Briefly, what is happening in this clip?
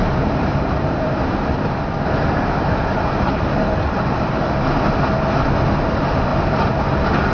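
Steady engine and road noise heard inside a lorry cab driving at speed.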